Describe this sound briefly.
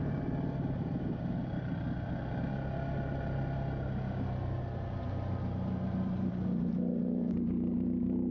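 Snorkeled ATV engines running under load while wading through deep pond water, the revs dropping and climbing again several times as the throttle is worked.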